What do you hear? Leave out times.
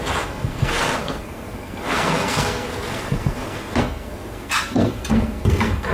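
Metal baking tray clattering and scraping as it goes into an oven.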